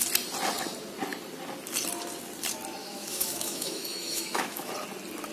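Light, scattered clicks and taps of hands handling raw fish pieces in a plastic colander while squeezing lime juice over them.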